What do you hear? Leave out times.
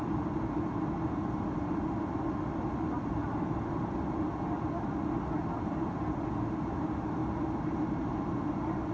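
Steady in-flight cabin noise of a Boeing 767-300ER heard from a window seat over the wing: engine and airflow noise with a low hum standing out, unchanging throughout.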